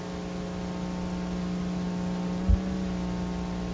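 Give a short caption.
Steady electrical hum with hiss from a blank stretch of videotape.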